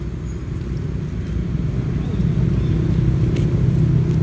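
A motor vehicle's engine running steadily, growing louder about two seconds in, with a brief click near the end.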